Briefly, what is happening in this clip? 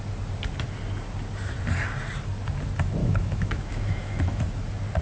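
Irregular light clicks and taps of a computer keyboard and mouse, over a low steady hum.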